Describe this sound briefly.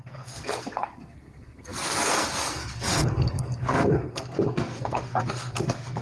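Kitchen knife cutting on a plastic cutting board.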